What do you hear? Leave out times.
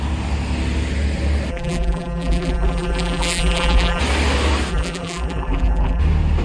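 Great Western Railway Class 165 Turbo diesel multiple unit pulling away from the platform under power: its diesel engines run loud and low.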